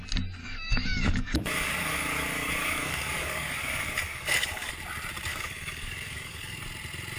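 Dirt-bike engine and wind noise on a helmet camera: a steady, fairly quiet rumble and hiss that begins abruptly about one and a half seconds in. Before that come a few short knocks and some rising-and-falling tones.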